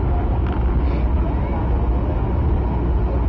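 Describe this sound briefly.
Steady loud low rumble with faint distant voices in the background.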